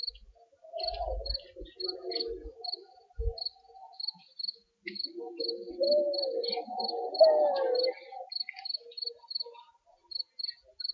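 Cricket chirping in a steady, even series of short high chirps, about two or three a second, with a faint voice murmuring underneath and a few low thumps.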